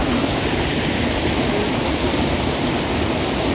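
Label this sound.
running water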